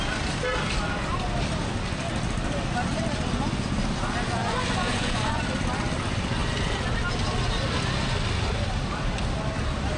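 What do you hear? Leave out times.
Busy street-market ambience: many passers-by talking over a steady low rumble of motorcycle and tricycle engines.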